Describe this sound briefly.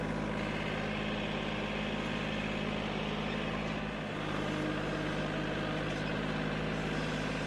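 Engine running steadily.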